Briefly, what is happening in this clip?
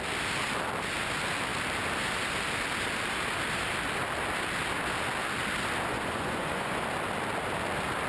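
Steady, loud rushing noise of wind blowing over a GoPro camera mounted on a Bixler RC plane in flight.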